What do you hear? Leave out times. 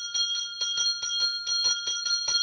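A brass temple hand bell (ghanta) rung continuously during the puja.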